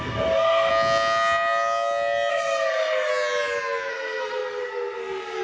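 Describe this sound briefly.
Federal Signal Thunderbolt 1000T outdoor warning siren sounding its monthly test in a wail.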